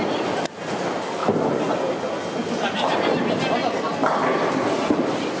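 Busy bowling alley din: balls rolling down the lanes and pins clattering, with sharp clacks about half a second in and again shortly after, over people talking.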